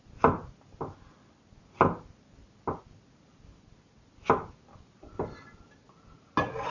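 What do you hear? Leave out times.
A kitchen knife chopping courgette on a wooden chopping board: about a dozen irregular knocks of the blade through the vegetable onto the board.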